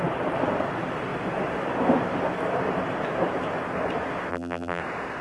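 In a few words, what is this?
thunder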